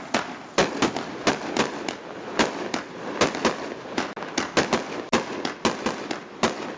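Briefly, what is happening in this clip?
Aerial fireworks going off.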